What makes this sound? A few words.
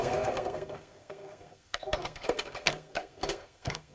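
sewing machine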